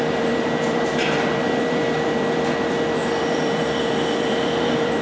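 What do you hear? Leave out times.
Steady mechanical hum with a constant whine over it.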